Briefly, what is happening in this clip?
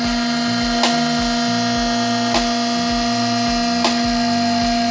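Two-post car lift raising a car.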